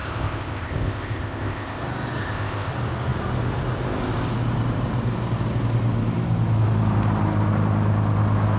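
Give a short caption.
Road traffic going by.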